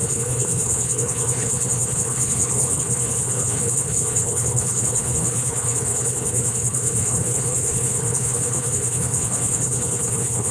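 Insects singing in a steady high-pitched chorus, with a faint low hum underneath.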